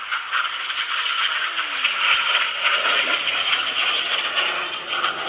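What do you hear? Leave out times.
Jet noise from a BAE Hawk T1 display jet passing by.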